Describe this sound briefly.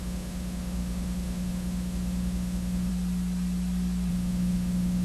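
Steady electrical hum that never changes: one strong low tone with fainter higher tones above it and a low drone underneath.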